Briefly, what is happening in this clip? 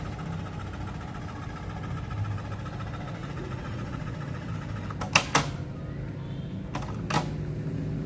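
Marantz SD-3030 cassette deck's mechanical transport keys clicking as they are pressed and released, several times. Between the presses the tape transport runs with a steady whir.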